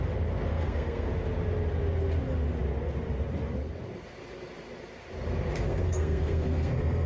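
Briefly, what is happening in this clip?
Scania N230UD double-decker bus heard from inside while under way.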